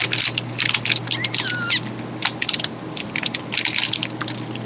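A 5x5 Rubik's cube's plastic layers being turned by hand: runs of quick clicks and clacks as the inner slices are turned back into place, thinning out over the last couple of seconds.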